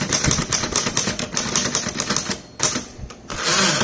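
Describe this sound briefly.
Keystrokes on a 1935 Smith-Corona Standard manual typewriter, the typebars striking the platen in quick runs of clicks, broken by short pauses.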